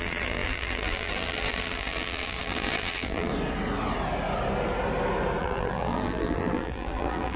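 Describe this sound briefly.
Oxy-fuel cutting torch hissing steadily as it cuts steel.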